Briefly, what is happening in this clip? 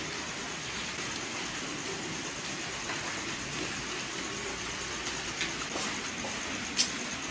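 Steady hiss of outdoor night ambience with a thin, high, even tone running through it. A few faint clicks break it.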